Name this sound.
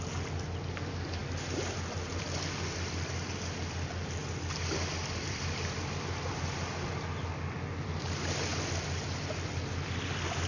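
ferry engine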